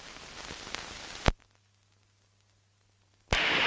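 Hiss and faint crackle of an old optical film soundtrack, broken by a loud click about one and a half seconds in. Near silence with a faint low hum follows for about two seconds, then a second click and a louder steady noise near the end.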